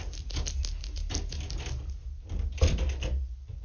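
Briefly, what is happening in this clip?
Rapid scratchy rustling and clicking close to the microphone over a low rumble.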